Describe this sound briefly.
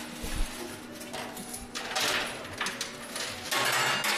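Coins clinking and clattering in a coin pusher arcade machine, in several short bursts of metallic jingling.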